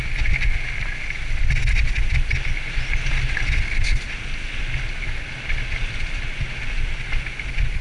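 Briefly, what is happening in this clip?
Mountain bike rolling fast down a dirt and stone trail: heavy wind buffeting on the handlebar-mounted microphone over the rattle of tyres on loose ground.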